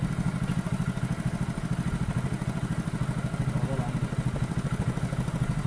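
Motorcycle engine running steadily at an even idle, with its exhaust blowing into a balloon held over the silencer.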